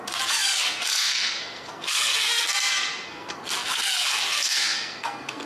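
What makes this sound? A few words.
impact wrench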